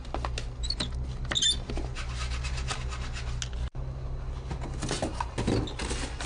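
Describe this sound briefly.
Workshop sound: a steady low machine hum with scattered clicks, taps and light metallic clatter of parts being handled.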